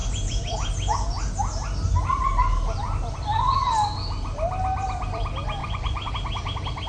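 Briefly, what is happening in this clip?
Tropical rainforest chorus: many birds calling together with short rising and falling whistled notes and fast trills.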